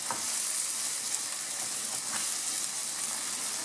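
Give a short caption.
Onions and chopped tomatoes sizzling in hot oil in a non-stick pan, with a spatula stirring and scraping against the pan in scattered clicks.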